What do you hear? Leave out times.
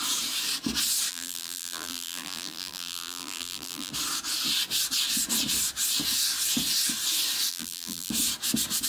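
Steel shell of a WWI German M16 Stahlhelm being sanded by hand with an abrasive sheet.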